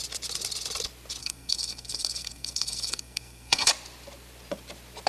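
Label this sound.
spoon stirring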